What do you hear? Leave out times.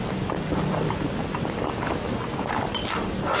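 Close-miked chewing of stir-fried instant noodles and fried egg: irregular wet mouth clicks and smacks.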